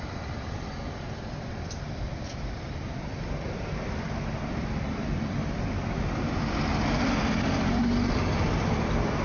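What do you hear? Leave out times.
Street traffic.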